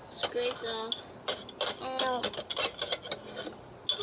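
Metal spoon clinking and scraping against a stainless steel hand citrus juicer, a string of sharp irregular clinks. A child's voice makes a few short wordless sounds in between.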